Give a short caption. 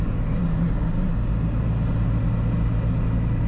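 Car cabin noise while driving: the engine and tyres give a steady low rumble.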